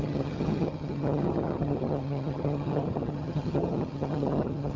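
John Deere 8130 MFWD tractor's six-cylinder diesel engine running steadily with a low, even hum.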